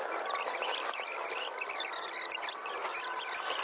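A girl's ranting speech, fast-forwarded and pitched up into a high, garbled chipmunk-like chatter with no bass.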